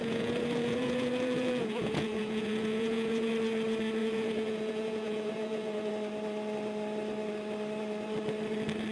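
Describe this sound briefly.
Brushless motor of a HobbyKing Small Bolt twin-hull RC boat running at speed on a 3S LiPo, heard close from a camera strapped on board: a steady motor whine over the rush of water and spray.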